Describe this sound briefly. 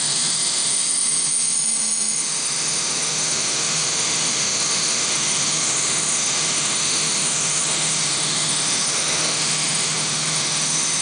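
Vacuum stone lifter's pump running steadily with a strong hiss while its pad holds a stone block.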